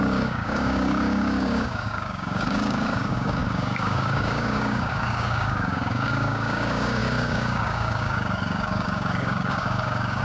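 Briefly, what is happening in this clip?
Dirt bike engine running while the bike is ridden.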